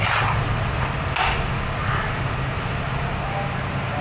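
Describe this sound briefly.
Xiangqi pieces set down on the wooden board.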